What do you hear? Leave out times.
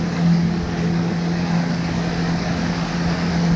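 Motorboat engine running at a steady pitch while the boat is under way, with water rushing along the hull and wind buffeting the microphone.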